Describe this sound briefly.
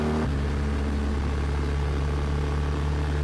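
Motorcycle engine running under way, recorded on board.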